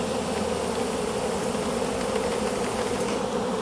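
A mass of honey bees buzzing steadily around an open hive, stirred up and active after being shaken out of a bucket.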